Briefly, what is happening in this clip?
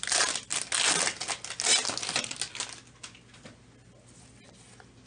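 Foil wrapper of a trading-card pack being torn open and crinkled by gloved hands.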